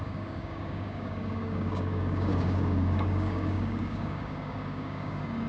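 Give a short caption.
New Holland LT185.B skid steer loader's diesel engine running and working.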